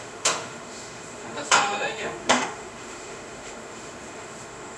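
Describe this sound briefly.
Stainless steel saucepans clanking on a stove-top grate as they are lifted and set down.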